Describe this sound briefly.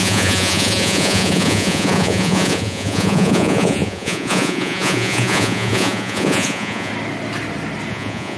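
A crisp slab of puffed rice set in jaggery crackling and crunching as a hand-pushed roller with disc blades cuts it into bars.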